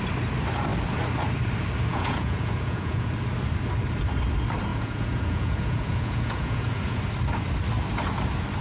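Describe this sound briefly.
Heavy dump truck's diesel engine running steadily as its hydraulic bed raises to tip a load of soil. A few sharp knocks come through.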